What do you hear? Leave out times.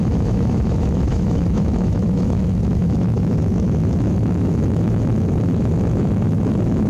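Cabin noise of an Airbus A320 on its takeoff roll: the jet engines at takeoff thrust, a loud, steady noise heavy in the low end.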